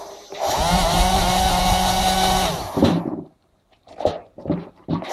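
Small DC electric motors of a model submarine's propeller and steering gear whirring: one run of about two seconds that rises in pitch as it spins up and then holds steady, then stops, followed by several short on-off bursts.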